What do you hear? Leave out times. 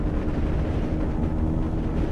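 Motorcycle engine accelerating.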